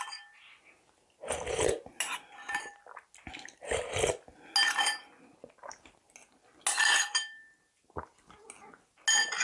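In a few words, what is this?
spoon and bowl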